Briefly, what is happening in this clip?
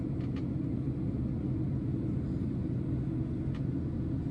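Steady engine and airflow roar inside the economy cabin of a Boeing 767-300ER airliner.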